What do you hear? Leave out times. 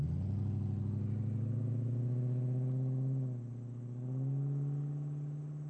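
Audi A6 4.2's V8 running through a muffler-deleted exhaust (mufflers cut out, front resonators kept). It idles.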